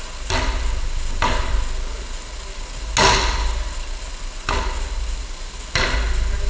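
Footvolley ball struck again and again by players during a rally: five sharp thuds a second or two apart, the loudest about two and a half seconds in, each echoing in a large sand hall.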